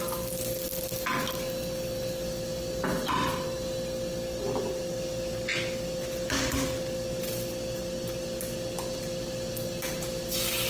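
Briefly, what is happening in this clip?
Scattered sharp clicks and knocks of utensils and eggs being handled at the counter, over a faint steady hum.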